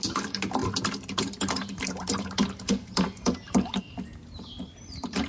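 Automatic transmission fluid pouring from the open drain hole of a ZF Tiptronic transmission pan into a plastic container, splashing with many irregular sharp patters over a low steady hum.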